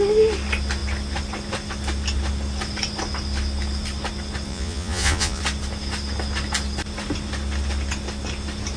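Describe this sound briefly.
Close mouth sounds of someone eating raw vegetables: chewing herb leaves and biting and crunching a raw cucumber, with scattered sharp crunches.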